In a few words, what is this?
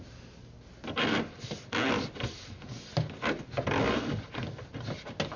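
drain hose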